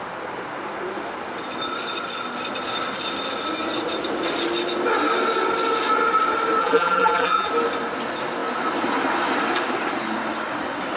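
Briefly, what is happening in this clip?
Toronto streetcar steel wheels squealing on the tight curves of a turning loop.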